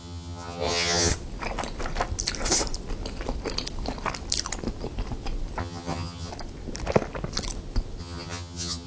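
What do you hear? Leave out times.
Close-miked chewing of a soft, cheesy rice casserole with melted mozzarella: many wet, sticky mouth clicks and smacks, a few of them sharper and louder than the rest.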